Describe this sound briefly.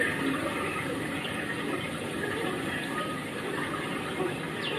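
Continuous rushing noise, like running water, at a steady level.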